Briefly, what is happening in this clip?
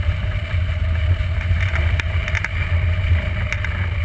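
Airflow rushing over a hang glider's wing-mounted camera in flight, heard as a steady, loud low rumble of wind noise.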